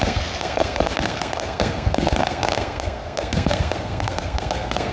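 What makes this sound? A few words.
fireworks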